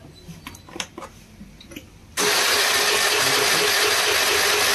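Mahindra Gusto scooter's electric starter cranking the engine, a sudden steady whir lasting about three seconds from about two seconds in. It is a spark check of the substitute Honda CDI, and the engine does not fire. Before it, a few faint clicks.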